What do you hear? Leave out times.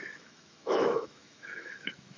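A man breathing hard.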